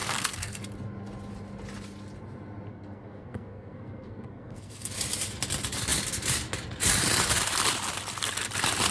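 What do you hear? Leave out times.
Microwave oven running with a steady low hum while heating cups of custard pudding.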